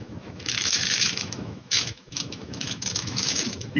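Light metallic jingling in irregular bursts of about half a second each, fairly faint.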